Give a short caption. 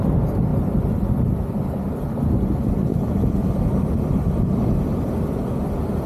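Steady rumble of a vehicle driving on a gravel road, with wind rushing over a roof-mounted camera's microphone.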